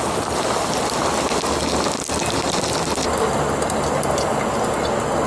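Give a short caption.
Broth bubbling at a hard boil in an electric hotpot alongside chicken wings sizzling on its grill plate.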